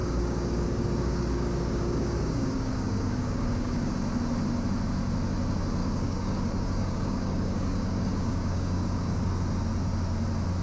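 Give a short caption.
Cessna 172's piston engine and propeller droning steadily in the cabin.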